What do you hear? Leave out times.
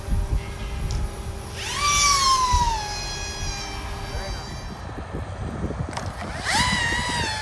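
Electric pusher motor and propeller of an SAB Avio Tortuga RC plane whining.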